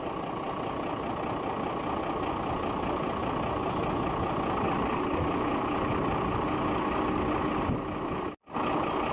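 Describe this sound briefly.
Engine of a truck-mounted crane (boom truck) running steadily.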